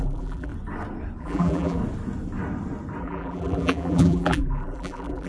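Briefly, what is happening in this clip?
Clicks and knocks of the latch and door of a cabinet under a truck's sleeper bunk being handled, with rustling from the hand and phone.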